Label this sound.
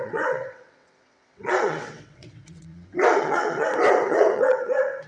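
dog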